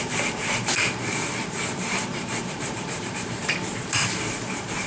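Wooden rolling pin rolling out pie dough on a floured counter: soft rubbing strokes, with two sharp knocks, about half a second in and, louder, about four seconds in, and a couple of lighter clicks.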